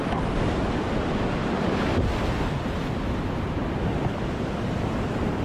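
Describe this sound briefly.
Whitewater rapids rushing, a steady loud noise of churning water, with wind noise on the microphone.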